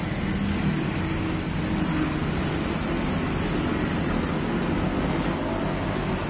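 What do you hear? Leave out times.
Road traffic passing on a city street: a steady wash of engine and tyre noise.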